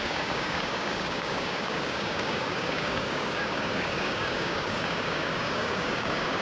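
Floodwater of the Kwisa river rushing over a road bridge and spilling across a low wall, a steady, even rushing without a break.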